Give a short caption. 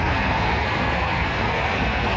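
Rajdhani Express passenger coaches rushing past at high speed: a steady, loud rush of wheels on rails and displaced air, without a distinct clickety-clack beat.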